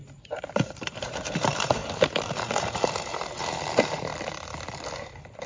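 A clear plastic food container being handled and scraped close to the microphone: a dense rustling, scraping noise with many sharp clicks, starting about half a second in and dropping away near the end.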